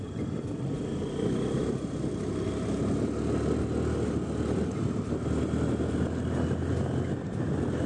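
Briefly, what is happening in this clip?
Scooter on the move.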